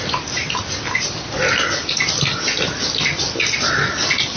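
A dog licking a plastic chopping board clean of food: faint, irregular little clicks and smacks of the tongue on the plastic.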